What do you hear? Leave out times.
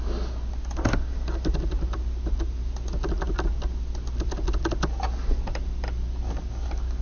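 Typing on a computer keyboard.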